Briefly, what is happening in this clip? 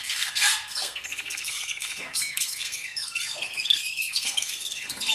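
Bird-like chirps and squeaking glides over dense small clicks and scrapes, made by hands rubbing and working a white bowl.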